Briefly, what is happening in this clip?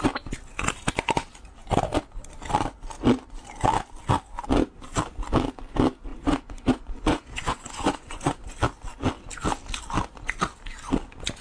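Thin, hollow sheets of clear ice being bitten and chewed, giving a continuous run of crisp crunches and cracks packed closely together.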